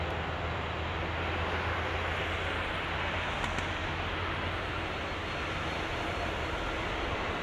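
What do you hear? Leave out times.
Jet engine noise from a Boeing 777-200LR's GE90 turbofans on the landing rollout: a loud, steady rushing sound with a deep low rumble.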